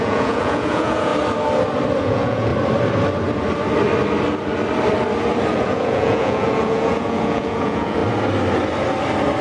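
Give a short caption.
A pack of Legends race cars running flat out on a dirt oval, their Yamaha four-cylinder motorcycle engines revving high together in a steady, dense drone, the pitches shifting a little as the cars pass.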